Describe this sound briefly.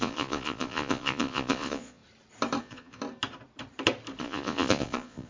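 Phillips screwdriver turning out motherboard screws from a steel PC chassis: rapid metallic clicking and grinding in several bursts with short pauses between them.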